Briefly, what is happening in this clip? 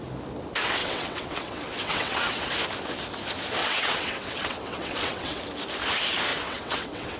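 A heavy canvas tarp being spread out and folded over dry fallen leaves.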